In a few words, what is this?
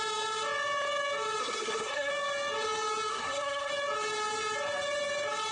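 siren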